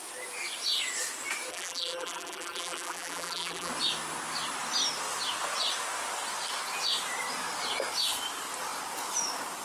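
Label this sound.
bird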